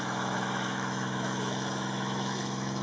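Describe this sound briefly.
The Packard Merlin V-1650-7 V12 engine of a P-51D Mustang running at low taxiing power.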